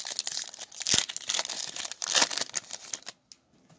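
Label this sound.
foil wrapper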